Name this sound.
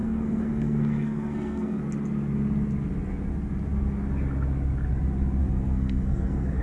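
motor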